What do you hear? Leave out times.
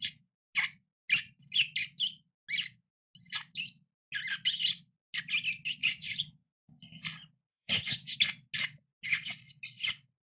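Rodents squeaking.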